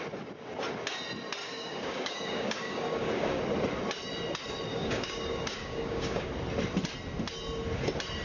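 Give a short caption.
A freight train of open box aggregate wagons rolling steadily past, with wheels clicking and clattering over the rail joints. Steady high squealing tones from the wheels ring over the rumble.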